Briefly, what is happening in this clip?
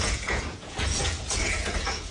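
Wooden floor loom being woven on at a steady pace: the shuttle thrown across the shed and the beater knocking each pick of weft into place, a repeating clatter of wooden knocks and thumps.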